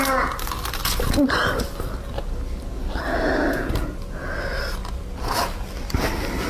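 Biting into a block of frozen dragon-fruit milk ice: two sharp cracks about half a second in as the ice breaks and sprays, followed by crunching, chewing and breathy mouth sounds.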